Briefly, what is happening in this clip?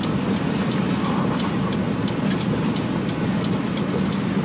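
Car running, heard from inside the cabin, with a steady hum and a fast, even ticking throughout.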